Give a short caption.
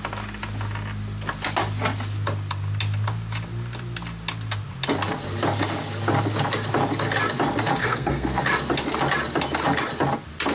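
Small electric sewing machine stitching: a fast run of needle clatter over a steady motor hum.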